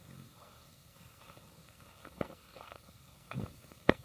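Wild pigs foraging: faint scattered clicks and snaps, with one short low grunt about three and a half seconds in.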